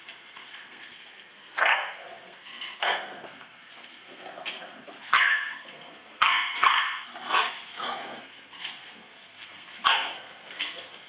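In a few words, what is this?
puppy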